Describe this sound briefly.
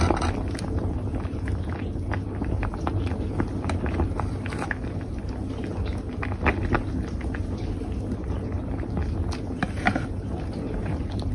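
A pot of fish sinigang (sour fish soup with vegetables) boiling, faint bubbling with scattered small pops and clicks.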